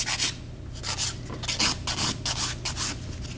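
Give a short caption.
A 150-grit hand nail file rasping back and forth across a gel nail in quick strokes, with two short pauses, blending in a gel fill.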